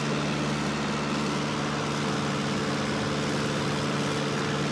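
Small propeller airplane's engine droning steadily, heard from inside the cockpit.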